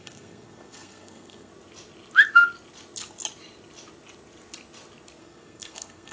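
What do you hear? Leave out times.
Close-up eating sounds from fried instant noodles (Indomie goreng) eaten with a spoon.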